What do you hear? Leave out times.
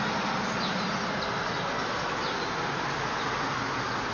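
Road traffic.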